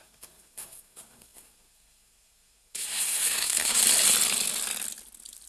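Water poured from a bucket into a stone trough: a rushing splash of about two seconds, starting about two and a half seconds in and fading out, after a few faint taps.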